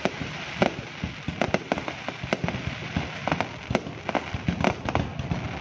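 Aerial fireworks going off overhead in a rapid, irregular run of sharp bangs, two or three a second, over a steady hiss between them.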